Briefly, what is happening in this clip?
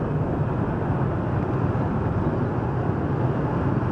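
Steady traffic noise of dense motorbike and scooter traffic on a city street, with engines running and tyres on the road, heard from among the traffic.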